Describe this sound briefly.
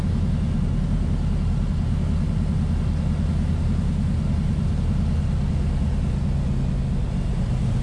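Cabin drone of a 1979 Mooney M20K's engine and propeller, a steady low hum as the plane rolls along the runway.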